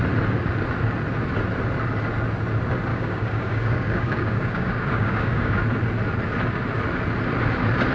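Steam locomotive hauling passenger coaches into a station: a steady rumble and hiss from the moving train, getting a little louder near the end as it draws closer.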